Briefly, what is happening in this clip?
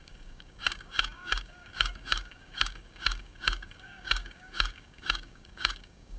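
Airsoft rifle firing.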